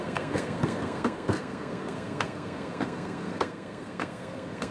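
Thin roti dough for a Thai banana pancake being stretched and slapped by hand on an oiled steel counter: a string of irregular sharp slaps over a steady background hiss.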